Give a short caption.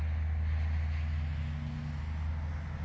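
Steady low rumble of nearby vehicle noise.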